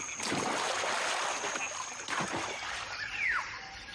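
A macaque splashing into a river: a sharp splash about half a second in with water spattering for about a second and a half, then a second, shorter splash about two seconds in. Near the end a single bird call glides down in pitch.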